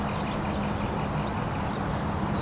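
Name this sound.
bird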